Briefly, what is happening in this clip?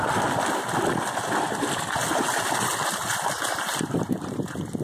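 German shorthaired pointer splashing through shallow river water while carrying a large log.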